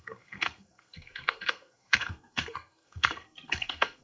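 Computer keyboard typing: an irregular run of short, quick keystrokes.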